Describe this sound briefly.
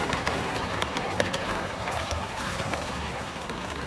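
Model train coaches running along layout track, a steady rushing rattle of small wheels on rail that slowly fades as the train moves away.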